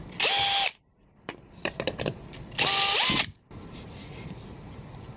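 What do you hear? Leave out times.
Cordless drill-driver driving screws into plywood: two brief spurts early.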